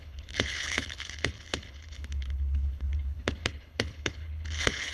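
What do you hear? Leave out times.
Consumer firework battery firing: a rapid, irregular series of sharp bangs as the shots go up and burst.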